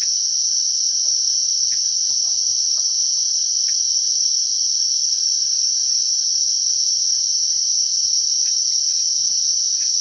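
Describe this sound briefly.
A steady, high-pitched insect chorus that never lets up, with a few faint clicks underneath.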